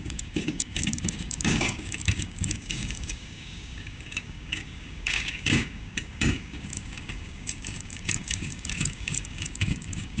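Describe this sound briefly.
Hand screwdriver undoing small screws from a printer mainboard's sheet-metal tray: scattered metallic clicks, scrapes and light rattles, with a few louder knocks.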